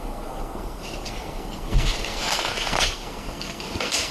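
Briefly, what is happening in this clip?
Irregular light crackles and rustles.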